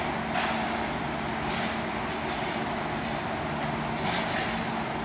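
Steady indoor ambience of a store: a constant low machine hum under an even hiss, with a faint knock about half a second in.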